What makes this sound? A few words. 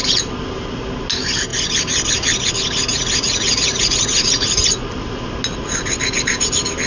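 sharpening stone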